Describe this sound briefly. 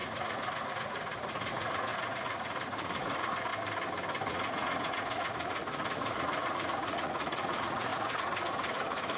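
Engine of a vintage Midland Red single-deck bus running steadily at tickover.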